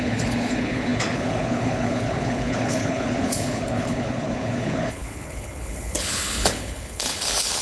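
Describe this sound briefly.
Wire-feed (MIG) welding arc crackling and sputtering on steel, in several separate runs that start and stop abruptly.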